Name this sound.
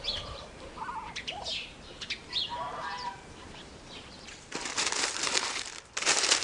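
aluminium foil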